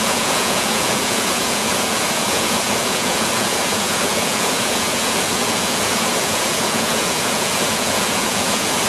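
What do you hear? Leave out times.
Small waterfall pouring over a rock ledge into a shallow pool: a steady, unbroken rush of falling and splashing water.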